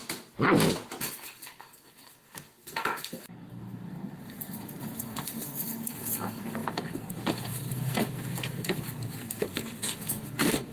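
A dog barks loudly about half a second in and once more, fainter, about two and a half seconds in. Near the end a car door thumps shut.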